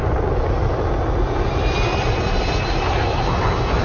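Fighter jet engines and rushing air in a film mix: a steady low rumble, with a high engine whine coming in about halfway through.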